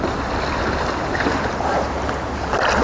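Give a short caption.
Kayak paddle strokes splashing and water lapping against the kayak's hull.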